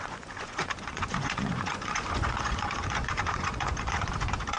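Rapid, irregular clicking and clattering of keys on a small keyboard, growing denser and louder near the end.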